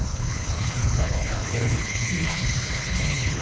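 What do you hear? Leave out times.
Steady high-pitched chirring of an insect chorus.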